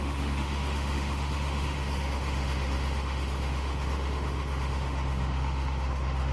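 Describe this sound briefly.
Chevrolet Corvette C7 Z06's supercharged 6.2-litre LT4 V8 started for the first time through newly installed Kooks 2-inch headers and 3-inch X-pipe, exhaust in Tour mode.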